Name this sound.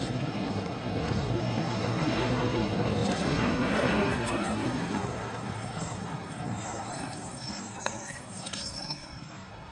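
vehicle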